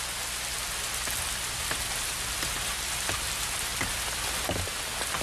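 Steady rain falling, with scattered louder drips landing here and there.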